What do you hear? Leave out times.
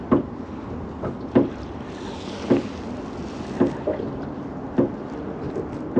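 Small boat rocking at sea: a steady rush of wind and water.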